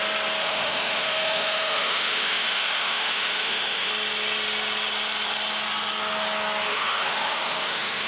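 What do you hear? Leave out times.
Electric angle grinder running continuously, grinding off the ends of steel bolts.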